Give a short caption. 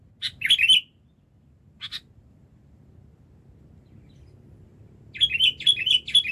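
Sooty-headed bulbuls chattering in short bursts.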